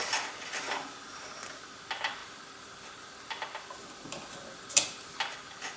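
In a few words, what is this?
sewing machine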